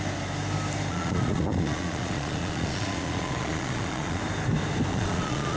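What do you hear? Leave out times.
Strong wind blowing through trees, with several louder gusts buffeting the microphone. Under it runs a steady low mechanical hum.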